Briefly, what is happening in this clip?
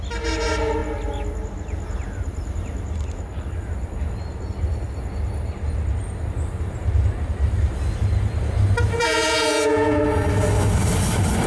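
WDG-4 diesel-electric locomotive's 16-cylinder two-stroke engine rumbling as it approaches, hauling a passenger train up a gradient, sounding two horn blasts.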